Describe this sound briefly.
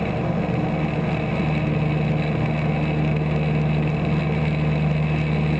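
Light aircraft engine and propeller running at low taxi power.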